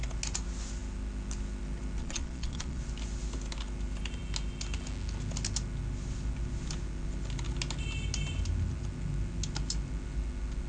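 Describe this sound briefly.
Computer keyboard keys clicking in slow, irregular keystrokes, over a steady low electrical hum.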